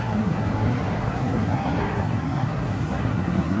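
Steady low rumble of room noise in a large hall, with faint voices in the background.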